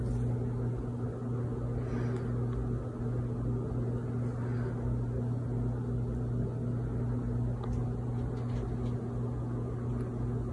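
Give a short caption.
A steady, unchanging low hum, with a fainter steady tone a little above it, from a running motor or appliance, and a few faint brief rustles.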